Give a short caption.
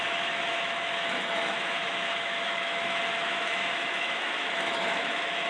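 A 1996 Davenport extended-bed multi-spindle automatic screw machine running: a loud, steady machine noise with a constant whine through it.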